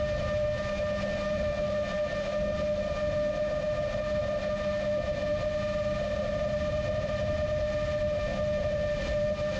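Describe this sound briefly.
Onboard sound of a 7-inch long-range FPV quadcopter (GepRC MOZ-7) in steady cruise: the motors and propellers hold one constant whining pitch, over a rush of wind and airflow.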